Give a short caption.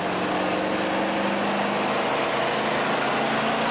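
1969 Corvette's V8 engine pulling the car along the road, heard from inside the cabin. Its pitch climbs and falls with acceleration and easing off, over a steady rush of wind and tyre noise.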